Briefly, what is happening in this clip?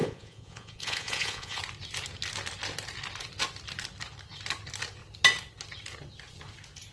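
Plastic wrapping and paper crinkling and rustling as the parts of a garage door opener kit are handled, broken by a few sharper knocks of metal parts.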